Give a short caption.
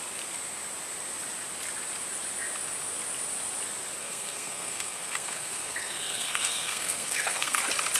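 Swamp ambience: a few bird chirps and light clicks.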